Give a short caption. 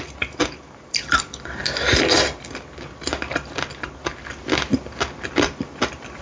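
Close-miked chewing and crunching of tanghulu, fruit coated in a hard, glassy sugar shell. It is a dense, irregular run of crisp cracks and wet chews, with several louder crunches scattered through.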